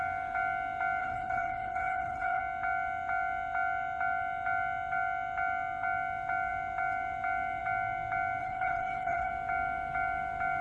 Changlin Rd., Douliu City - Next to the railway crossing
Next to the railway crossing, The train passes by, Traffic sound
Zoom H2n MS+XY